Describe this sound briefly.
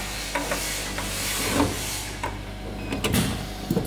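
Clicks, knocks and rubbing of hands and tools on the metal guide rails and fittings of a bottle-filling machine's conveyor during changeover, over a steady hum and high hiss.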